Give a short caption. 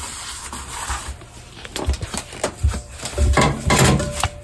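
Scattered knocks, clicks and rubbing from washing-machine parts being handled.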